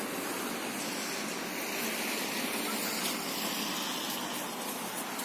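Steady city street traffic noise: cars passing on a wide avenue, an even wash of engine and tyre sound.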